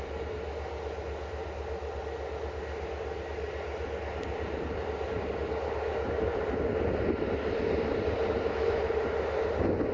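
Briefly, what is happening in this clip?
A Romanian 060-EA class electric locomotive hauling passenger coaches approaches slowly. Its steady hum grows gradually louder as it draws near and begins to pass.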